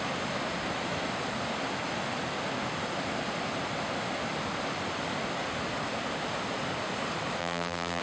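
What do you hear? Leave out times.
A creek waterfall running full, its water cascading over stepped rock ledges into a foaming pool with a steady, unbroken rush.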